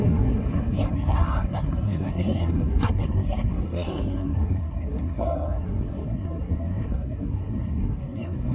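Steady road and engine rumble inside a moving car's cabin, with a child's voice speaking in short snatches over it during the first half.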